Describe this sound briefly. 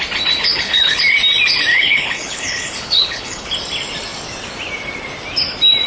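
Small birds calling and singing in the open.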